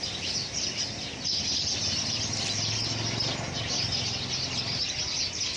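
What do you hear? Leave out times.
Outdoor ambience of many birds chirping continually, with chickens clucking now and then.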